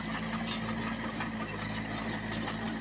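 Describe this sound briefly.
Heavy diesel earthmoving machinery engine running with a steady hum.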